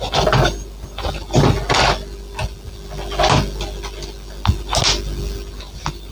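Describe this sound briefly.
Plastic body of a battery-powered remote-control toy car being handled and turned over, with a handful of separate knocks and scrapes as it is set down on the floor.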